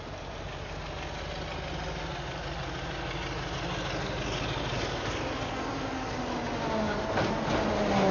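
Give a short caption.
BR Class 33 diesel locomotive working hard as it draws a train past, its Sulzer eight-cylinder engine growing louder as it approaches.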